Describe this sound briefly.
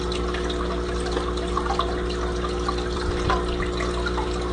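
Aquarium filter water trickling steadily into the tank, with a steady hum underneath and small scattered drips.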